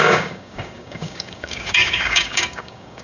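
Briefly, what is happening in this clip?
A knife clinking and knocking against avocado skin and a metal salad bowl as avocado pieces are cut and dropped in: a few separate knocks and clinks.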